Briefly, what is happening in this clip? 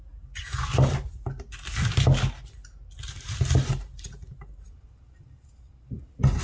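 Chinese vegetable cleaver cutting bell pepper on a wooden cutting board.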